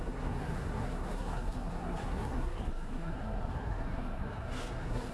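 Cabin sound of a Hino Poncho small bus under way: its four-cylinder diesel engine runs steadily under a low rumble and road noise, with a sharp rattle or click about four and a half seconds in.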